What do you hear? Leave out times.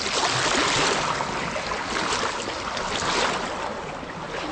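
Fast-flowing river water rushing over shallow rapids: a steady hiss of running water.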